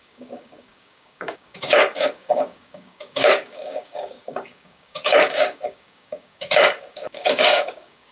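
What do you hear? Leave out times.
Kitchen knife slicing food on a plastic cutting board.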